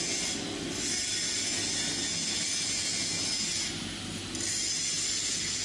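PP/HDPE monofilament extrusion line running: its motors and stretching rollers give a steady low hum under a high whine and hiss. The high hiss fades briefly twice.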